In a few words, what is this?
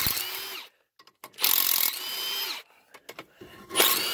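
impact gun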